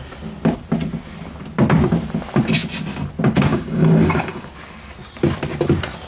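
Plastic door card of a Ford Mondeo MK3 front door being handled and lifted away from the door: irregular knocks and scrapes, loudest about one and a half and three seconds in, with another about five seconds in.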